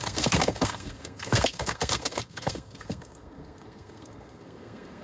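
Water splashing and sloshing in a quick, irregular run of splashes for about three seconds, then settling to a low steady wash.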